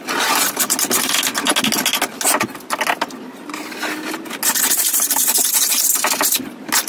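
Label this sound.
wallpaper scraper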